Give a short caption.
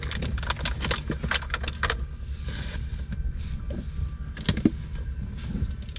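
Beechcraft Baron 58TC's twin engines running at idle.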